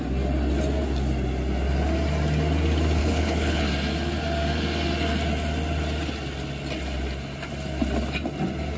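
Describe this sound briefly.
Caterpillar 277D compact track loader's diesel engine running and working its hydraulics.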